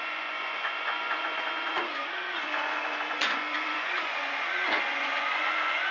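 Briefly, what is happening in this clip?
Jerr-Dan flatbed tow truck's hydraulic system whining steadily as it winches a car up the tilted bed, the pitch dipping briefly several times.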